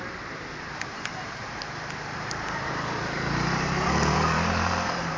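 A scooter's small engine passes close by, swelling to a peak and fading again over about two seconds, over steady background noise. A few sharp clicks come before it.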